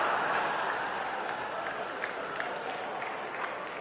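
A large audience applauding and laughing, loudest at the start and slowly dying down.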